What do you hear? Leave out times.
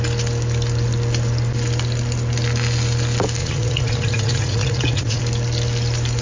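Egg frying in hot oil in a nonstick frying pan: a steady sizzle with a few sharp pops scattered through it, over a steady low hum.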